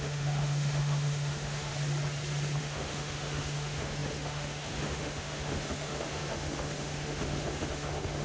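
Motor of a small tour boat running steadily under way on a lake, a low even drone over the rush of wind and water.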